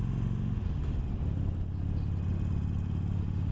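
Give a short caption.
Harley-Davidson Sportster Iron V-twin with a 1200 upgrade kit and Screamin' Eagle slip-on exhausts pulling away.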